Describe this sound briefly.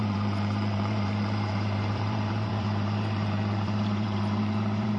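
A truck engine running steadily, a low hum that holds its pitch apart from small steps up and down.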